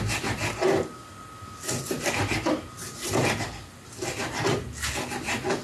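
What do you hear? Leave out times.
A kitchen knife slicing through tomatoes on a cutting board: faint, irregular strokes of the blade scraping and tapping on the board. The cook calls the knife not very sharp.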